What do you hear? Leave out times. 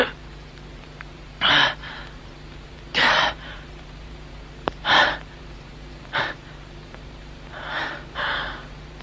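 A person gasping for breath.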